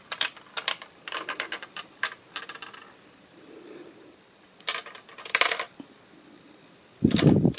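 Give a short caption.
Small plastic ball rolling and clattering through a hand-tilted LEGO Magic Maze, with irregular clicks and short rattles as it knocks against the brick walls and obstacles.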